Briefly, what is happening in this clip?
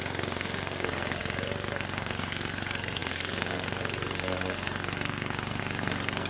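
Vigorun VTC550-90 remote-control tracked mower's petrol engine running steadily under load as it cuts through long grass.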